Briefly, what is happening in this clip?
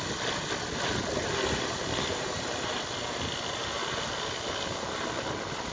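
Propellers and motors of an X8 multirotor drone droning steadily in flight as it climbs away, the sound growing gradually fainter.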